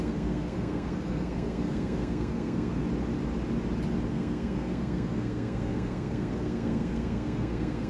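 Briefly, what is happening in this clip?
Taiwan Railway EMU3000 electric train standing at the platform, giving a steady hum with several low tones from its onboard equipment.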